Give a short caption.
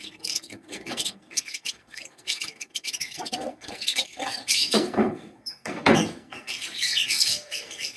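Small paint roller being worked back and forth on a painted board, giving short squeaks and scrapes.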